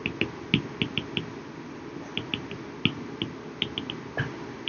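Plastic stylus tip tapping and clicking on a tablet's glass screen during handwriting: faint, sharp, irregular ticks, several a second in small clusters.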